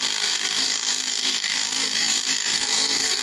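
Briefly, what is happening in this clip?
A power tool's motor running steadily at full speed.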